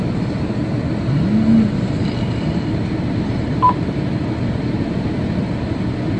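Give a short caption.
Steady low rumbling background noise.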